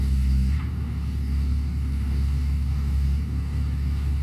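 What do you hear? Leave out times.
Caterpillar MS180 hydraulic excavator's diesel engine running steadily, its load rising and falling as the boom and bucket work the soil.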